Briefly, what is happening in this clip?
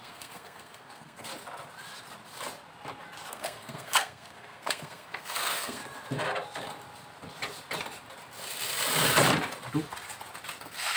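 Foil-faced heat-insulation sheet crinkling and rustling in irregular bursts as it is handled and pressed flat by hand against the underside of a car bonnet.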